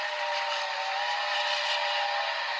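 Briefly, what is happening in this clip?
Whistle of the BR Standard Class 7 'Britannia' steam locomotive 70022 Tornado passing at speed: a short toot.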